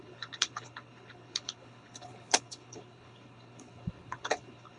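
Backing liner being peeled off double-sided tape on a chipboard album cover: scattered small crackles and clicks, with a few louder sharp snaps.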